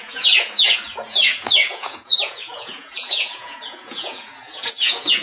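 Birds calling in the background: a series of short, high-pitched chirps, each falling in pitch, coming every half second or so with gaps. A single sharp click falls in among them partway through.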